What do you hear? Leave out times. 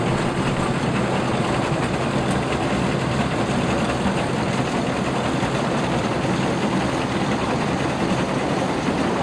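Zoomlion compact rice combine harvester running steadily as it cuts through standing rice: a loud, even engine and machinery noise.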